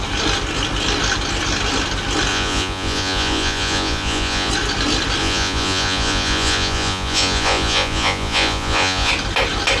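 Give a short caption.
Tractor engine idling steadily.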